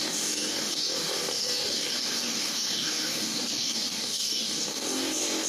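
Swiftlet lure sound of the kind played from a swiftlet house to attract edible-nest swiftlets: a buzzy, twittering call with repeated short high chirps over a steady lower drone.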